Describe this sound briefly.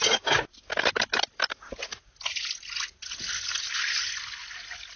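Cast metal block-plane parts clacking against a plastic tub as they are set in, a string of sharp knocks.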